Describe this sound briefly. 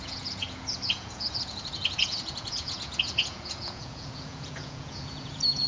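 Songbirds calling.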